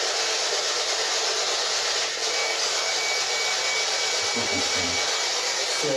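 Steady hiss of static. A faint thin whistle runs through the middle, and brief low murmuring fragments come about two-thirds of the way in and again near the end.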